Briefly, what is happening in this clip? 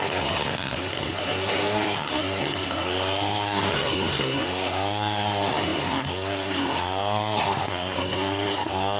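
Two-stroke petrol brush cutter (grass trimmer) running under load while cutting grass.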